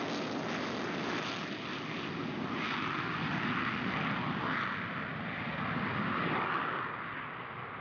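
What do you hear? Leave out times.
F/A-18 Hornet's twin jet engines at full power on a takeoff run.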